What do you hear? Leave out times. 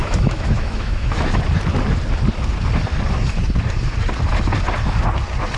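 Downhill mountain bike descending a dry, dusty dirt trail at speed: wind rumbling on the body-mounted action camera's microphone over the knobby tyres crunching across loose dirt and rock, a loud, unbroken rumble.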